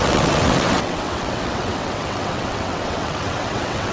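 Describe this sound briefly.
Flash-flood water rushing in a torrent, a steady loud rushing noise.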